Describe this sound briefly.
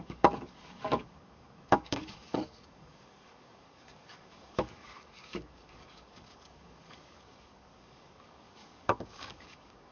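Deadwood poles knocking against one another and against the log ridge pole as they are laid side by side for a shelter roof.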